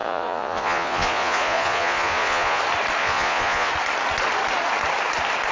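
Theatre audience applauding, building up about half a second in. A few close, sharp claps stand out from the rest at a steady pace of about three a second.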